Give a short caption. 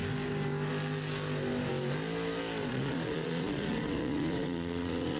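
Mud bog truck's engine held at high revs as it drives through the mud pit.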